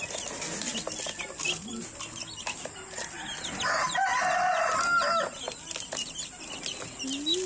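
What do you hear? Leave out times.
Native chicken chicks peeping and pecking at feed in a plastic feeder, with many short high chirps and small clicks throughout. Louder chicken calls sound now and then.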